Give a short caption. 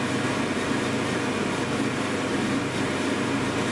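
Cooling blower of an ALC68 air-cooled argon-ion laser running steadily: a loud, even rush of air with a low hum underneath.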